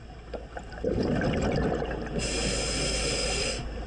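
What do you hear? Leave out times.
Scuba diver breathing through a regulator underwater.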